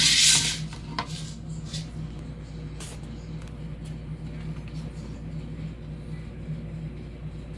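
Steady low background hum, with a brief rustle right at the start and a few light clicks as the plastic grille of a car speaker is handled and lifted off.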